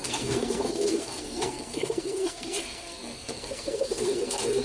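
Domestic pigeons cooing over and over in a wire cage, low rolling coos overlapping, with a few light clicks.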